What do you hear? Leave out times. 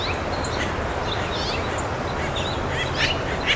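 Acorn woodpeckers calling.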